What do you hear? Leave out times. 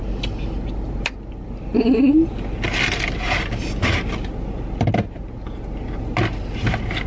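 Small handling noises inside a car: a paper wipe rustling and a few short clicks and taps, over the steady low hum of the car.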